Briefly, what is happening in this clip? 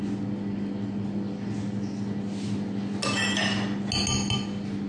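A spoon clinking against a ceramic bowl as filling is scooped out.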